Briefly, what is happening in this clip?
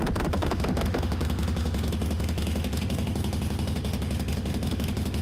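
Harley-Davidson Sportster's air-cooled V-twin running through Vance & Hines slip-on mufflers, with a deep, throaty exhaust note.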